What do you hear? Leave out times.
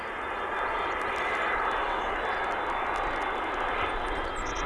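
Japan Airlines Boeing 787-8 jet engines on final approach and landing.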